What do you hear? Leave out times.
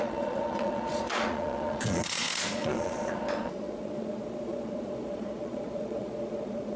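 A few short crackling bursts of MIG welding tacks.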